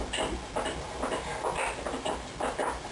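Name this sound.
puppy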